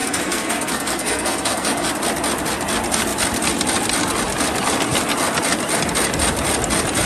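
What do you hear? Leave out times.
5-inch gauge live-steam GWR 94xx pannier tank locomotive running along the track, with rapid exhaust chuffs and wheels rattling over the rails.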